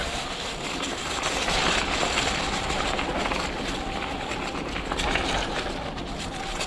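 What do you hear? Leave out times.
Electric bike with a 750-watt conversion kit riding along a trail: steady rolling tyre noise and wind on the microphone, with a faint steady motor whine.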